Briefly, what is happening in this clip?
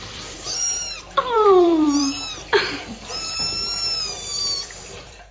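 A wet kitten standing in a sink of bath water meows plaintively about half a dozen times.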